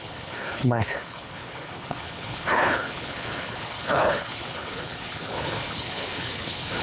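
A man breathing hard and out of breath after a steep, slippery uphill walk: two heavy exhalations, about two and a half seconds in and again a second and a half later, over a steady outdoor hiss.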